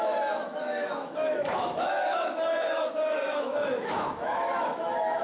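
A crowd of men chanting a mourning lament (noha) together in loud, sustained, wavering notes. Sharp slaps of matam chest-beating come about every two and a half seconds.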